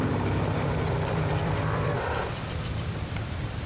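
Backpacking gas canister stove burning under a pot of water, a steady low rush that fades about two seconds in. A fast series of faint high chirps repeats in the background.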